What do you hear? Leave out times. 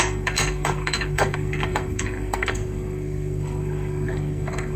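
A metal teaspoon clinks against the sides of a glass cup while stirring a cappuccino.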